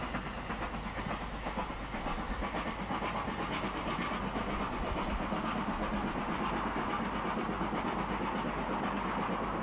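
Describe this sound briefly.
Southern Railway Q Class 0-6-0 steam locomotive No. 30541 and its train heading away.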